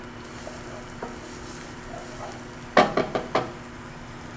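Chopped red onion sizzling faintly in oil in a skillet, with a few sharp knocks of a wooden spatula and glass bowl against the pan about three seconds in and once more near the end.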